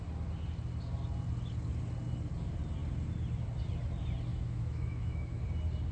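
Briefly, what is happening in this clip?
Heavy diesel engine idling steadily, a low rumble with a hum that swells slightly now and then, from the standing container freight train's locomotive.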